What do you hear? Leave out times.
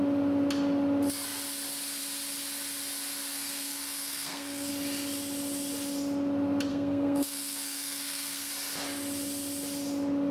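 Plasma cutter cutting through a steel truck frame rail, enlarging a hole: a loud, steady hiss of the arc and air, broken by a few short pauses where the cut stops and restarts. A steady hum runs underneath for most of it.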